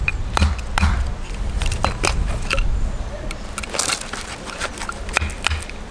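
A piece of firewood, used in place of a hammer, knocks a pin out of a Snow Peak peg hammer's copper head: a run of sharp, uneven wooden knocks with dull thuds, about two a second at first, then fewer and softer.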